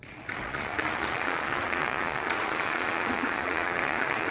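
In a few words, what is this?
applause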